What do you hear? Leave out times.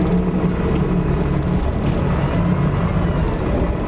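VDL Commander single-deck bus under way, heard from inside the passenger saloon.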